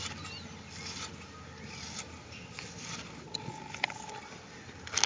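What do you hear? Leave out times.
Red onion being sliced by hand against an upright floor-mounted blade.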